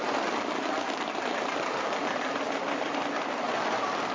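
Moto3 racing motorcycle engines running, heard as a steady, dense mechanical drone with no single bike standing out.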